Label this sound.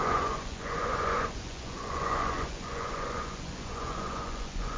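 breathing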